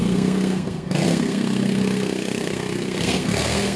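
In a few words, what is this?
motorcycle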